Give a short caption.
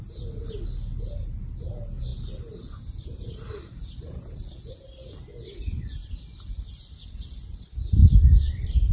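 A pigeon cooing in a repeated run of low notes.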